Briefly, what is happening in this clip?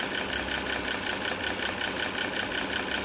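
A 2009 Dodge Journey SXT's 3.5-litre V6 idling, heard up close, with a fast, steady clicking, tapping noise. The owner takes it for the rocker arm assemblies: a sheared pin lets the rocker shafts shift, so the rocker arms no longer get enough oil.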